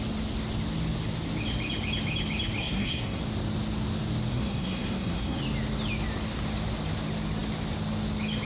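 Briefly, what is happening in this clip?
Steady chorus of night insects such as crickets, a continuous high shrill with a faster pulsing above it. Now and then, groups of short falling chirps and quick trills cut in, several times in all. A faint steady low hum lies underneath.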